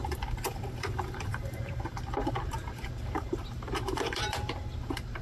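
Small clicks, taps and rustles of wires and a screwdriver being handled in the plastic wiring compartment of a Magnum inverter, with a cluster of sharper clicks about four seconds in, over a steady low hum.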